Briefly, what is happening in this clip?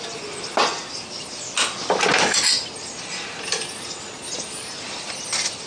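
Sharp metal clanks and knocks from an old sheet-metal bending brake as an aluminium bracket is set into it and bent.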